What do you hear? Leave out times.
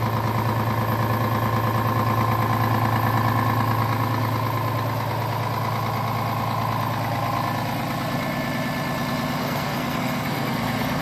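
Scania R450 tractor unit's 13-litre straight-six diesel idling steadily, heard up close at the open front grille.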